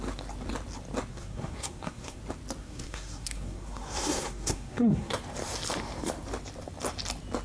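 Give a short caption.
Close-miked eating of barbecue and fried meat skewers: biting, crunching and chewing, with many small crunches throughout.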